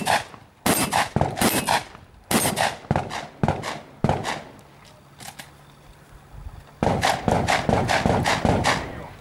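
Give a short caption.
Shotgun fired in rapid strings of shots at targets, each shot sharp with a short ringing tail.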